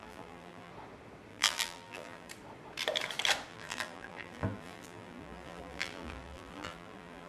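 Carl Zeiss Jena Werramatic 35mm camera firing its shutter and being wound on by turning the ring around the lens barrel, taking blank shots to advance freshly loaded film. A sharp click comes near one and a half seconds in, a quick run of clicks about a second later, then a few single clicks.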